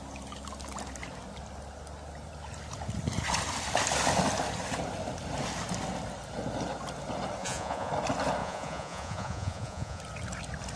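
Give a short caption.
River water sloshing and splashing close to the microphone as a swimmer moves through it.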